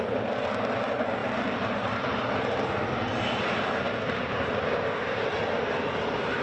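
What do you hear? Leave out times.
Jet noise from an F-35B Lightning II hovering in STOVL mode with its lift fan engaged, its single F135 engine running at high power. A loud, steady noise that holds without rising or falling.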